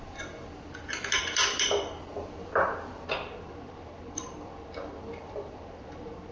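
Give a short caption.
Scattered metal clicks and clinks of open-end wrenches on a CNC spindle's collet nut as the router bit is loosened and taken out.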